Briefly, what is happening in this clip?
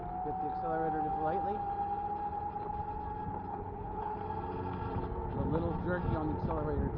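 Motor whine of the small vehicle carrying the camera, rising in pitch as it picks up speed, holding steady.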